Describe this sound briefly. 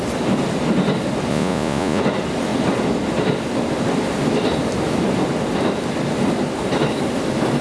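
Inside a JR Kyushu KiHa 200 diesel railcar running steadily along the line: a continuous rumble of the car and its wheels on the rails, with occasional faint clicks as the wheels cross rail joints.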